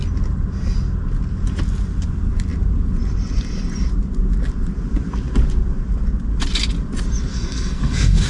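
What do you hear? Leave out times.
Steady low rumble of a parked car heard from inside the cabin.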